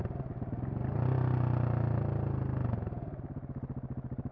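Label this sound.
motorcycle engine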